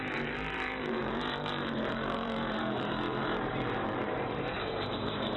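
Offshore racing powerboat engines running at speed, a loud steady drone that dips slightly in pitch about one and a half seconds in.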